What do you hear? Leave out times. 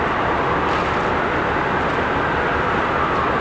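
Steady rumble of idling fire-truck diesel engines.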